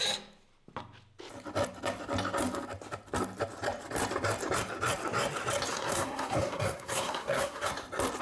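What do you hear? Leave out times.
Drawknife shaving bark and wood from an Osage orange bow stave clamped in a vise, chasing a single growth ring down to the bow's back, in rapid repeated scraping strokes.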